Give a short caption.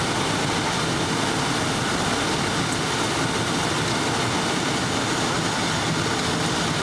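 Steady cabin noise of a Boeing 757-200 on final approach, heard from a window seat over the wing: a constant rush of jet engines and airflow with a few steady hums running through it.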